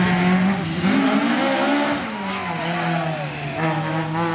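Performance car engine working hard on a rally stage. Its pitch climbs, drops sharply about two seconds in as the revs fall, then holds steady.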